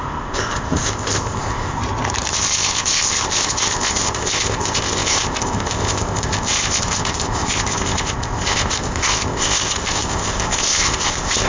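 Foil wrapper of an Upper Deck hockey card pack being crinkled and torn open by hand, an irregular crackling that starts about one and a half seconds in and goes on with many small sharp crackles.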